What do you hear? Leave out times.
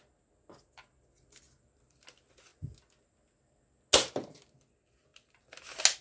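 Plastic toy foam-dart blaster being worked by hand.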